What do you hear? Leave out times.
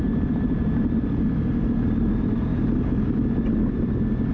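Yamaha Viking side-by-side's single-cylinder engine and drivetrain running steadily while driving, a loud low drone.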